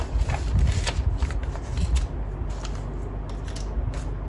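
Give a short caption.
Pages of a handmade junk journal being turned and handled by hand: paper, kraft-paper and card pages rustling.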